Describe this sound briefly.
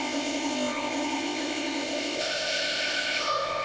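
CNC router spindle running with a steady high whine while its carving bit cuts relief patterns into a wooden bed panel. A constant hiss of cutting wood sits under the whine, and the upper overtones come and go as the bit moves through the cut.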